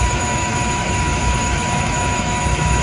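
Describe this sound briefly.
AtomStack A5 Pro diode laser engraver running a test engraving: the laser module's cooling fan makes a steady whoosh, with a steady high whine over it.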